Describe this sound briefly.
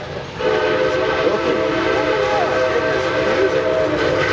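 ATSF 3751's steam whistle blowing a chord of several notes as the 4-8-4 Northern approaches at speed.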